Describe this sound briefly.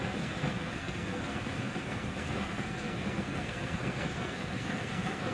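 Steady rain falling: an even, unbroken hiss with a low rumble underneath.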